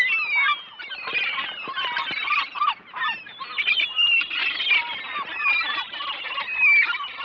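A flock of gulls calling, with many short, overlapping cries at once.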